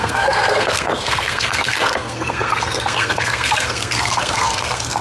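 Splashing and sloshing of a hand scrubbing a plastic toy monster truck in a basin of soapy water. Water trickles off the toy as it is lifted out.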